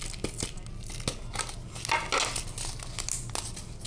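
Plastic zip pouch crinkling and rustling as square diamond-painting crystals are tipped from a plastic tray back into it, with irregular small clicks and rattles; the loudest crinkling comes about two seconds in.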